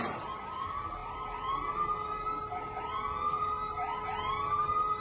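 A siren wailing in repeated rising whoops, roughly one a second, over a steady held tone. A sudden sharp crack sounds right at the start.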